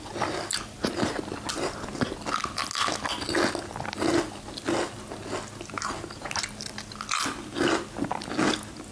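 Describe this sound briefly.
Close chewing and crunching of food eaten by hand, with crisp bites of papad.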